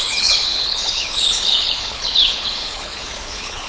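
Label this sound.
birds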